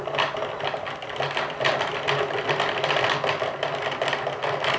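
Hand-cranked plastic yarn ball winder turning steadily, its mechanism giving a loud, continuous clatter of fine rapid clicks over a low whirr. The racket comes from poorly matched parts knocking against one another, which is how a winder maker explains it.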